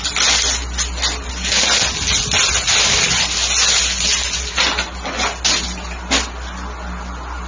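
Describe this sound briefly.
Plastic packaging rustling and crinkling in irregular bursts as a bagged item is handled and opened, over a steady low hum.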